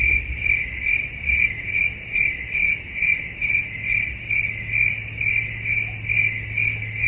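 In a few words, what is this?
cricket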